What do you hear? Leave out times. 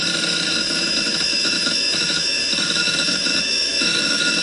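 Early-2000s 3.5-inch IDE hard drive spinning and working while Windows 2000 loads from it. A steady high whine and hiss from the spindle, changing briefly now and then as the heads seek.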